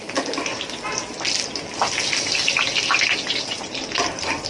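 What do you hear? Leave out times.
Cashews and raisins deep-frying in hot sunflower oil in a small pan.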